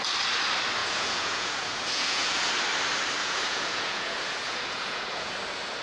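Ice hockey skates scraping and carving on rink ice, a steady hiss that echoes in the rink, with a sharp hit about a third of half a second in and a louder surge of scraping about one and a half seconds in.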